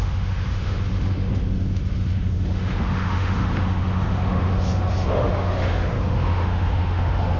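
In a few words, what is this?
airplane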